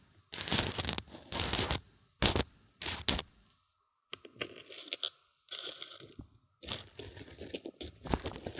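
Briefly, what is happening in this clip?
Mung beans stirred and scraped around inside a binaural microphone's silicone ear, heard very close up as crackling crunches.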